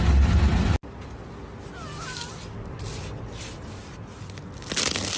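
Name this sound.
ambient noise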